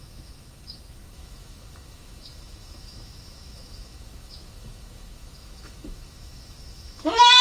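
A nine-week-old Nubian goat kid gives one loud bleat near the end, rising in pitch as it starts. Before it there are only faint high chirps every second or so.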